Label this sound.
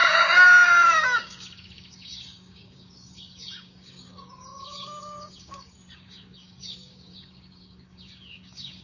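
rooster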